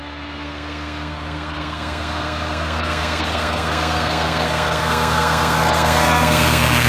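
Light propeller airplanes' engines running at high power as they approach, growing steadily louder. Near the end one passes close by, and its engine pitch drops as it goes past.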